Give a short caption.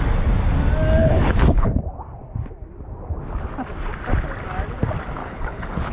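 Loud rushing water with wind noise on the microphone.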